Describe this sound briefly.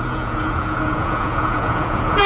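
A train passing over a level crossing.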